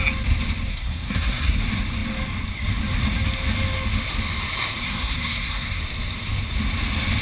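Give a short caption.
Wind rumbling on an outdoor camera microphone, with surf washing and breaking against jetty rocks.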